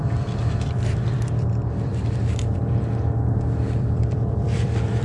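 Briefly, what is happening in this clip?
Steady low hum of a boat motor running at an even speed, with faint clicks and scrapes scattered through it.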